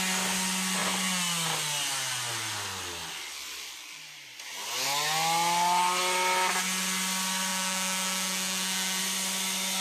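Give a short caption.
Ryobi electric sheet sander running against a wooden door frame.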